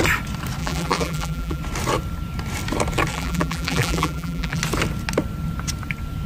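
Sulcata tortoises biting and crunching a piece of raw carrot, with crackles and rustles as they shift about on newspaper: faint, irregular crunches, one or two a second. A steady faint high whine runs underneath.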